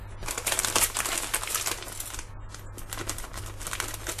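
Plastic bag being opened and handled, a dense run of rapid crinkles and crackles, over a steady low hum.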